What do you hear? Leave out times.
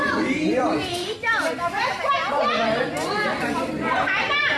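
A crowd of children chattering and calling out over one another, many high voices at once with no single speaker standing out.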